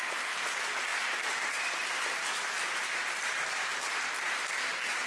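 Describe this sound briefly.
Audience applauding.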